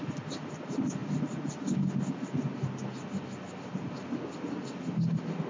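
Pencil shading on paper: faint, quick scratchy strokes, about four or five a second, with a few soft low bumps.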